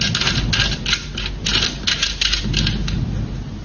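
Threaded metal cable connector being twisted by hand into its socket on a plastic machine housing: a quick run of small clicks and scrapes that dies away near the end.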